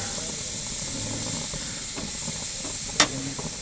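Thin beef steak sizzling on the hot grate of a gas grill, a steady hiss, with one sharp click about three seconds in.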